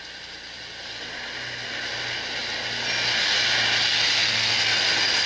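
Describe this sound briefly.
A car driving past.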